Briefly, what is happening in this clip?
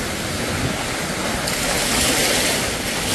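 Surf breaking in the estuary channel, a steady rush of water, with wind buffeting the microphone in a low, uneven rumble.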